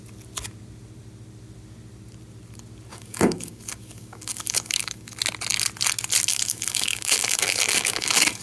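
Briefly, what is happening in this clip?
Hands squishing, folding and stretching glossy slime, giving scattered sticky clicks and pops.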